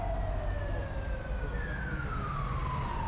budapest, ferenc körut, police siren
noon at the main ring street of pecs, a police car with siren passing by
international cityscapes and social ambiences